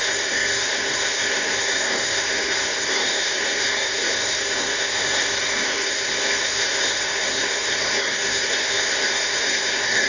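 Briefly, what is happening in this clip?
Haas TM-1 toolroom mill's spindle running free, not cutting: a steady high-pitched whine.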